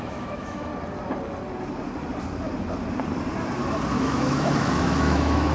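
A motor vehicle approaching and passing close by, its low engine hum and tyre noise growing steadily louder and loudest near the end.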